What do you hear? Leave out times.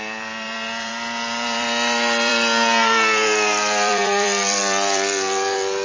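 Saito FA-82 Golden Knight four-stroke glow engine of a Super Decathlon model plane in flight, running steadily with propeller buzz.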